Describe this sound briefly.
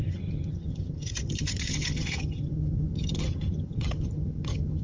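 Close-up biting and chewing of crispy fried food, with many small crunching clicks scattered through. A low, steady hum runs underneath.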